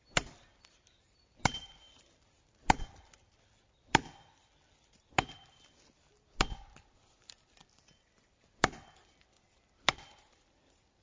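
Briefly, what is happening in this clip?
Axe chopping into the trunk of a standing pine tree, cutting the felling notch.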